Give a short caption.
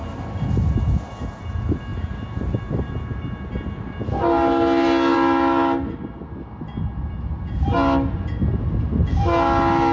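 Diesel freight locomotive's multi-chime air horn sounding a series of blasts, long ones with a few short ones between, in the long-long-short-long pattern of a grade crossing warning, over the low rumble of the approaching train.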